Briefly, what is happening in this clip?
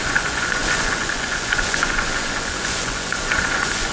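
Haibike Sduro FullSeven LT e-mountain bike rolling over a gravel road.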